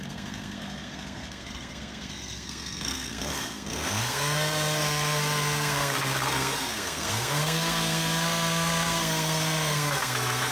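Two-stroke chainsaw running steadily at first, then opened up to full throttle about four seconds in, cutting into a wooden fence post to make a notch for a brace rail. The engine note drops briefly twice, at about seven seconds and near the end, as the throttle is eased and opened again.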